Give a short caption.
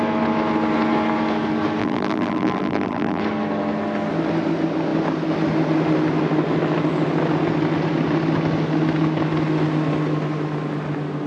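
Outboard motors of bass boats running at full throttle as the boats pass at speed: a steady engine drone whose pitch slides slowly lower as a boat goes by.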